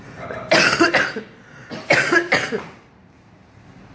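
A woman coughing in two short bouts, about a second in and again about two seconds in.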